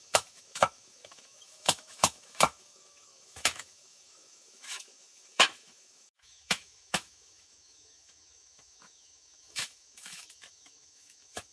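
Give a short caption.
Machete blade chopping and splitting bamboo.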